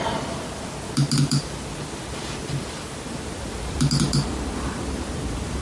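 Computer mouse clicking in two quick bursts of about four sharp clicks each, a little over a second in and again about four seconds in, opening a folder and then a file on screen.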